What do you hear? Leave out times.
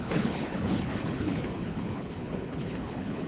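Empty covered hopper cars of a grain train rolling past, steel wheels rumbling steadily on the rails.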